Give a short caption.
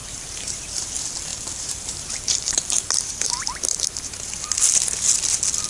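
Spot-winged wood-quails foraging on the forest floor.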